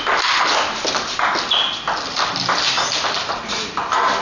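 Table tennis ball clicking off the rackets and the table again and again during a rally, with a couple of short high squeaks.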